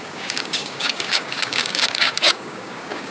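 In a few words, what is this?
twigs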